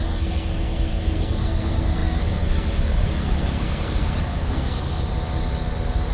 On the coast, Fishing boat on the sea, Birds singing